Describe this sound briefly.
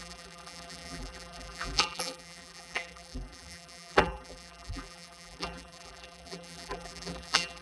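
Wooden spoon stirring a thick, creamy chicken and vegetable stew in a non-stick frying pan, with irregular knocks of the spoon against the pan over a steady faint hiss.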